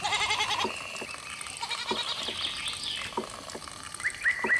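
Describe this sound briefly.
Sheep or goat bleating, several calls: a quavering one early on.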